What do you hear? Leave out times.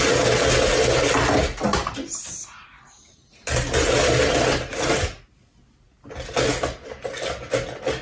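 Small die-cast toy cars clattering and rattling against each other in a plastic bowl as a hand rummages through them. It comes in three spells.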